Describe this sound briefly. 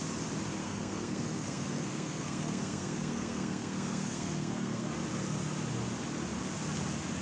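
Steady outdoor city ambience: a constant rushing hum of traffic below, with a low murmur of people's voices.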